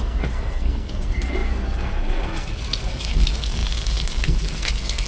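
Food frying in a pan on a galley stove: oil crackling and spitting in quick, irregular pops that grow denser about halfway through, over a steady low rumble.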